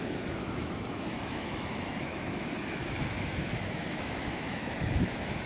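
Wind buffeting the microphone: a steady rushing noise with uneven low rumbles that grow stronger near the end.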